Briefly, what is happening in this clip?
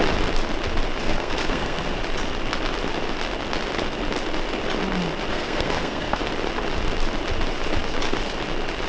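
Rain falling on a fabric canopy overhead, with many small drop ticks.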